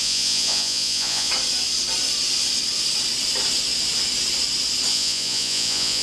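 Instant Pot electric pressure cooker venting steam through its release valve with a steady, loud hiss: the high pressure built up during cooking being let out before the lid can be opened.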